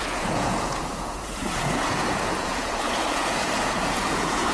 stodby, waves of the east sea
constant waves on the stoney berach shore at stodby, lolland, denmark - a mild wind breeze on a fresh summer morning
international sound scapes - social ambiences and topographic field recordings